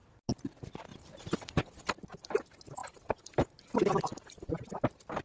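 Irregular sharp knocks and clacks of wooden boards and slab offcuts being handled and knocked together, starting about half a second in.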